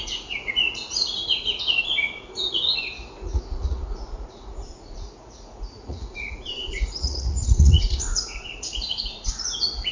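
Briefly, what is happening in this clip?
Small birds chirping and singing without a break, a steady stream of short high chirps.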